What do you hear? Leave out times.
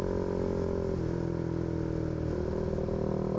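Motorcycle engine running under way at road speed, heard from the rider's seat with wind on the microphone.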